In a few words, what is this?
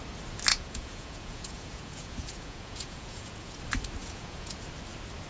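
computer keyboard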